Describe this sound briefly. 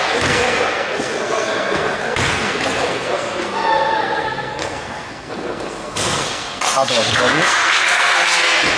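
Basketball game in a large echoing hall: a ball bouncing and thudding on a wooden court again and again, with players' voices shouting over it.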